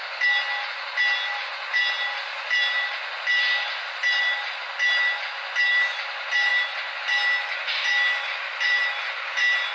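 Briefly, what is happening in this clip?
Sound system of HO scale Union Pacific AC6000 model diesel locomotives.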